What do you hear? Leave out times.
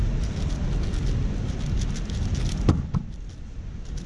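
MoYu AoShi WR M 6x6 speedcube being turned quickly during a solve: a fast, uneven run of clicks and clacks from its plastic layers, over a steady low rumble.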